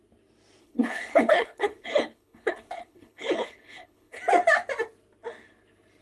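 A person laughing in a string of short bursts, starting about half a second in and lasting about four and a half seconds.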